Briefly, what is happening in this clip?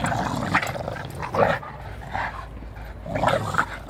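An English bulldog and a Staffordshire bull terrier growling and breathing hard in short, irregular bursts while they tug against each other on one rubber toy.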